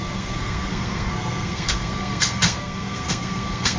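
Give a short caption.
Steady cabin noise inside a Boeing 777-300ER on the ground: an even low rumble with several thin, steady whining tones over it. About ten sharp clicks are scattered through it.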